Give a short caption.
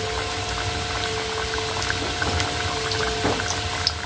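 Pieces of boiled cassava deep-frying in hot oil in a wok: a steady bubbling sizzle with small scattered crackles.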